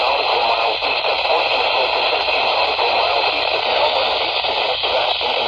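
Radio receiver tuned to a weak station: steady hiss and static with faint, garbled broadcast audio under the noise.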